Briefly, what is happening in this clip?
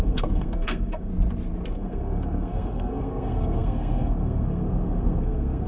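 Car driving slowly through city streets, heard from inside the cabin: a steady low engine and road rumble.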